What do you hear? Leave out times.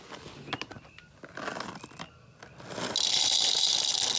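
A few soft clicks and knocks.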